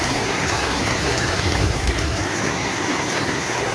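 Heavy rain falling steadily on a concrete courtyard: an even rushing hiss with scattered sharp ticks of drops striking close by.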